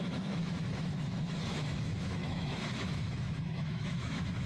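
Freight train of covered hopper cars rolling past close by: a steady rumble of steel wheels on rail.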